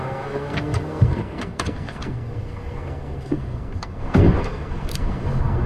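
A run of sharp clicks and knocks over a low, steady hum, with one louder thump about four seconds in.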